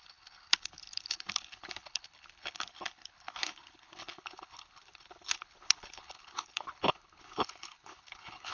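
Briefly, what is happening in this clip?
Blister packaging of a die-cast toy car being torn open by hand close to the microphone: the card backing ripping and the clear plastic blister crinkling and snapping in irregular crackles.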